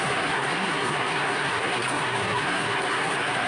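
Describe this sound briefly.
Steady, even rushing background noise with no speech, and a few faint clicks scattered through it.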